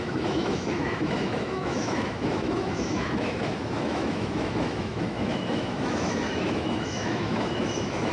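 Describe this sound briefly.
Train running through the station, its wheels clacking over rail joints in a steady run of clicks, with faint wheel squeal now and then.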